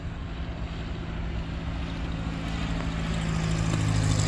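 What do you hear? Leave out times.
Two road vehicles driving past close by over a steady outdoor rumble.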